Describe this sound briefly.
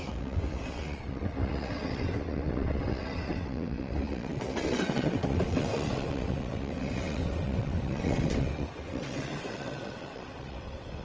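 Canadian Pacific freight train's autorack and intermodal cars rolling past, a steady rumble of wheels on rail.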